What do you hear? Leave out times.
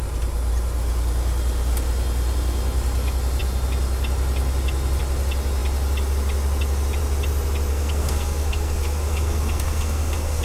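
Semi-truck engine and road noise heard from inside the cab.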